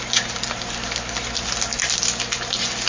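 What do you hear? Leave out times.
Trading cards and their wrappers being handled.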